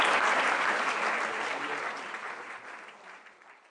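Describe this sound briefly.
Audience applauding.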